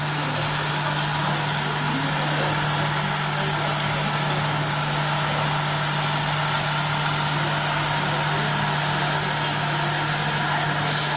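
Steady diesel-truck engine sound from the scale RC Scania truck's sound unit, a low even hum that keeps one pitch throughout, over an even background of hall noise.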